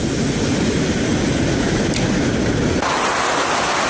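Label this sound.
surf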